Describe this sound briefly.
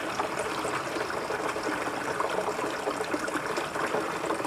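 Small waterfall spilling into a koi pond.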